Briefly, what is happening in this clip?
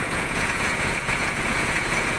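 A small engine running steadily, with no change in speed or load.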